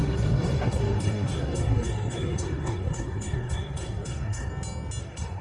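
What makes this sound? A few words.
crossing bell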